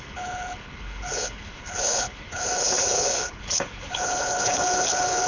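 Small fischertechnik electric motors run in short bursts from the Bluetooth control set's joysticks: a steady whine that starts and stops several times, the longest run about a second and a half near the end, with a few sharp clicks in between.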